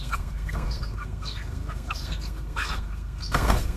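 Small birds chirping in short, scattered calls over a steady low rumble, with a brief louder burst of noise about three and a half seconds in.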